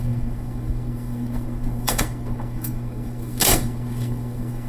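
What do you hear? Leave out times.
Royal Award Series 1200 electric typewriter (model SP-8500) with its motor humming steadily.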